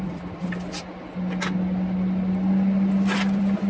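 Steel tube being handled and fitted against a scooter frame with leather-gloved hands: a few light clicks and a short rustle, over a steady low hum.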